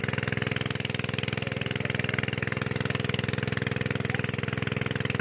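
An engine running steadily at constant speed, an even pulsing hum with no change in pace.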